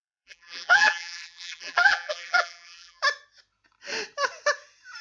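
A high-pitched laugh in a string of short peals that stops suddenly.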